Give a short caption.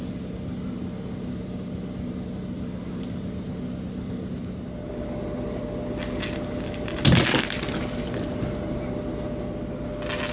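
A steady low hum for most of the time.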